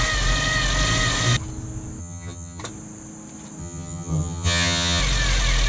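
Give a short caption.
Datsun A12 four-cylinder engine running, with a high whining, spinning noise over it that the owner puts down to the alternator or the water pump.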